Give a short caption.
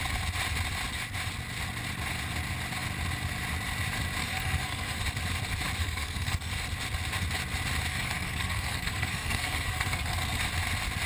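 Motorcycle cruising at a steady speed: a constant engine rumble under loud wind rushing over the microphone, with no shifting or revving.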